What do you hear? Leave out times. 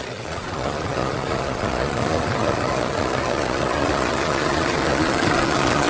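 Sonalika Tiger 90 hp tractor's diesel engine running steadily as the tractor is driven.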